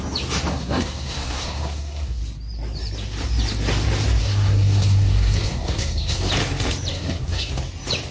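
Easter Egger chicks peeping, a string of short high rising calls scattered throughout, with a low rumble about four and a half seconds in.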